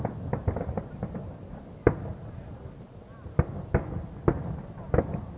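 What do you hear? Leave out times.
Aerial fireworks shells bursting.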